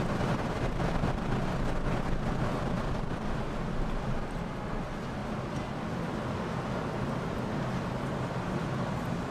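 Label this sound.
traffic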